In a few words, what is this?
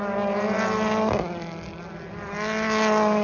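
race car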